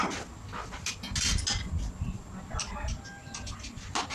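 Irregular sharp clicks and knocks, with a brief faint tone or two around the middle.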